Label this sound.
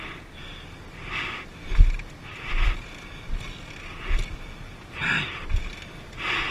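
breathing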